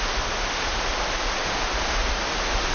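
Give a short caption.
Mountain stream in the gorge rushing steadily.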